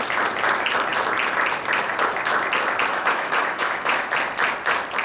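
Audience applauding, the clapping thinning to a few scattered claps near the end.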